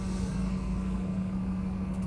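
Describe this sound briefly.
Vehicle engine idling in stopped traffic: a steady low hum under a constant rumble.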